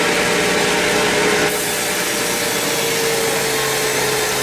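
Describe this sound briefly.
Sawmill band saw ripping lengthwise through a huge mahogany log.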